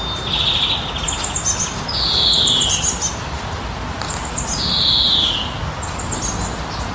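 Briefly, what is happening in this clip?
Songbirds chirping and calling.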